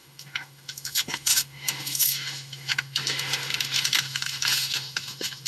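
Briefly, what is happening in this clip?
A bunch of keys jangling and scraping as a key is used to cut open the plastic wrap on a movie case, in a run of sharp clicks and scratches.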